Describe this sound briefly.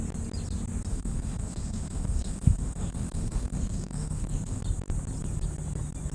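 A steady, high-pitched drone of insects.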